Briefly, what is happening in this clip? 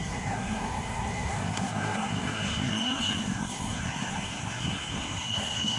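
Radio-controlled hydraulic excavator working. Its electric pump and motors give a steady low hum with a whine above it, and the whine dips and rises in pitch as the arm moves.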